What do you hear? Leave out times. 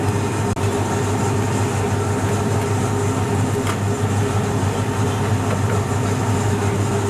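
Steady, loud low hum of running machinery.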